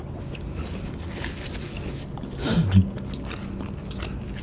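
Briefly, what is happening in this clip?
A person chewing and biting folded, cheese-heavy pizza close to the microphone. Scattered short crunches and mouth clicks run over a steady background.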